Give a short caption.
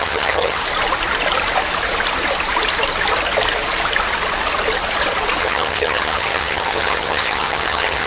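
Calm river water flowing steadily, a continuous babble of small ripples.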